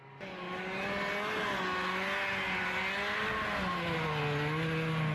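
Snowmobile engine revving at high throttle, its pitch wavering. The pitch steps down about four seconds in and falls away at the end as the sled works on a steep, icy hill.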